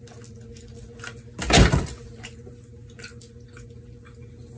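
Close-miked chewing of crispy fried chicken wings: many small wet mouth clicks and smacks, with one loud sharp crunch a little under two seconds in.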